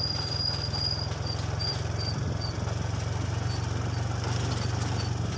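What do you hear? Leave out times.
Small motorcycle engine running steadily at an even speed, with a faint high-pitched pulsing chirp over it.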